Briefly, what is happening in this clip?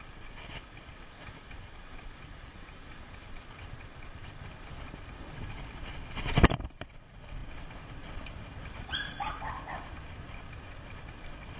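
Riding a bicycle on a paved street: wind on the microphone and tyre and road noise.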